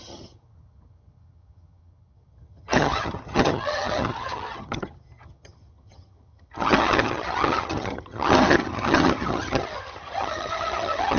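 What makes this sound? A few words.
RC truck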